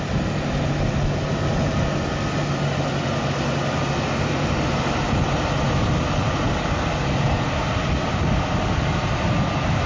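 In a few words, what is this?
truck engine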